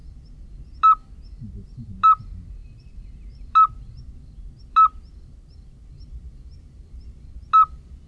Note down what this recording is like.
Below two rubbish bins, we heard two small Common midwife toad. It's a small frog which makes repetitive tuu tuu tuu tuu. Without experience, you could think it's a Eurasian Scops Owl. But, below a rubbish bin, this could be a problem to find that kind of bird ! The midwife toad has extremely beautiful gold silver eyes. I put the recorder near the frogs, but unfortunately people is speaking at the entrance of the cemetery.